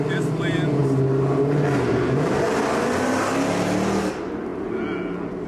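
Car engine and exhaust pulling hard under acceleration, heard loud from inside the cabin, easing off about three and a half seconds in. A man's voice and laughter come in near the end.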